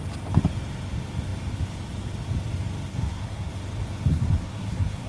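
An engine idling steadily with a low hum, with a few light knocks near the start and about four seconds in.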